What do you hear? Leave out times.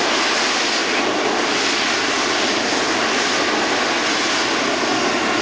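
Harrier GR9A jump jet's Rolls-Royce Pegasus vectored-thrust turbofan running at high power in the hover, a steady, loud rushing jet noise with a faint whine through it.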